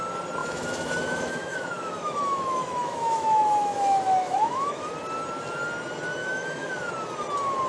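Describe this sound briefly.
Police siren wailing, heard from inside the patrol car's cabin: each cycle jumps up, climbs a little more.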